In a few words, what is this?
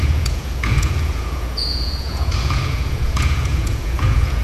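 basketball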